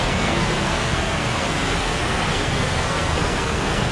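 Steady, even rushing noise of the ride's water channel and greenhouse surroundings, heard from aboard a slow ride boat, with no distinct events.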